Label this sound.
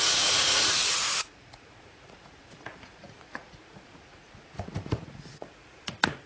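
angle grinder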